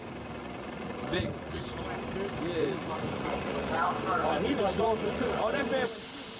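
Indistinct voices talking over street traffic noise, with a short hiss of a bus's air brakes releasing near the end.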